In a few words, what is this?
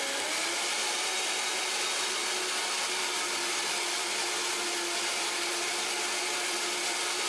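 blender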